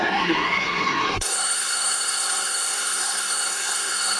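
Boxford 280T lathe spinning up on its variable-speed inverter drive, a whine rising in pitch and levelling off, then about one and a half seconds in changing suddenly to a steady hiss with a high whine as the tool takes a light turning cut along the metal bar under power feed. The cut leaves a rough surface finish.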